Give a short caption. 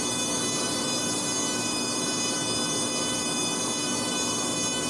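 Excimer laser firing its rapid pulses during topography-guided corneal ablation (T-CAT) of a keratoconus eye.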